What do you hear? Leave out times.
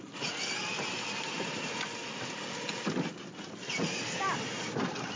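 Steady rushing noise of a car moving off, with a faint whine and a few sharp knocks.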